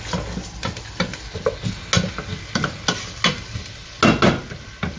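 Chopped onions sizzling in oil in a stainless steel pot while a wooden spatula stirs them, knocking and scraping against the pot. The knocks come irregularly, the loudest a quick double knock about four seconds in.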